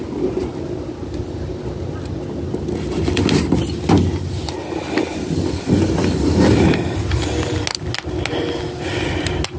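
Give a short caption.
Hands handling a vinyl sticker and pressing it onto a wooden boat wall: scattered rustles, scrapes and light taps over a steady low hum.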